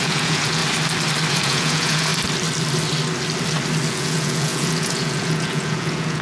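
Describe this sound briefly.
Onions and a minced mixture sizzling in a frying pan while a wooden spoon stirs them, with a steady low hum underneath.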